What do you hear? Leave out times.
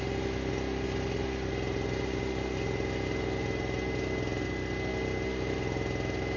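An engine idling steadily, a constant drone with a thin steady whine above it.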